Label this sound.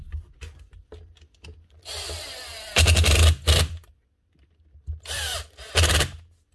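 impact driver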